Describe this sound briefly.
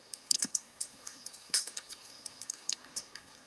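Typing on a computer keyboard: irregular runs of quick key clicks broken by short pauses.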